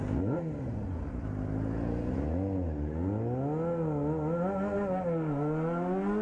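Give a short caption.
Yamaha XJ6 inline-four motorcycle engine heard from the rider's seat.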